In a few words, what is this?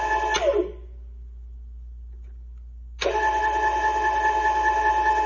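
table saw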